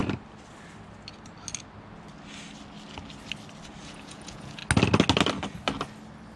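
Light clicks and taps of small carburetor parts and tools being handled on a work mat, with a short knock near the start and a louder clatter about five seconds in.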